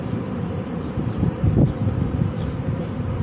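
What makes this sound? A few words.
honeybees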